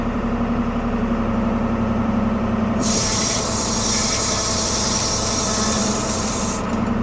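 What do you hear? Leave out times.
Ford 550 backhoe's diesel engine running at a steady speed, with four short bursts of hiss over it.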